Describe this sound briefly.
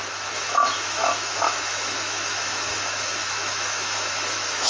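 Pigs grunting in short calls.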